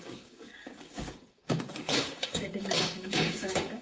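A cardboard shipping box being handled: after a quiet moment, a quick run of knocks, taps and scrapes of cardboard as it is set down and its flaps are worked at.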